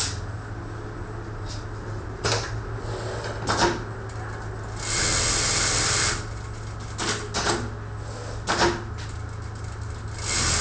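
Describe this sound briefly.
Automatic template sewing machine running a pocket-opening cycle: a steady machine hum broken by frequent sharp clicks and clacks of its pneumatic parts.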